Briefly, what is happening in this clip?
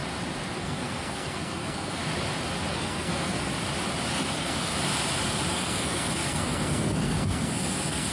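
Sea surf washing over a rocky shore: a steady rush of water noise that swells and eases several times, with wind on the microphone.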